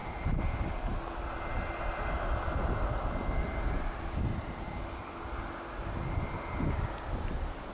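A distant engine drone with a faint steady whine, under gusts of wind buffeting the microphone; a sharp click at the very start.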